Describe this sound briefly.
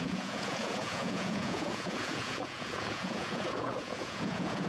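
Jet ski engines running hard over boat wakes, with the rush and splash of water and wind buffeting the microphone.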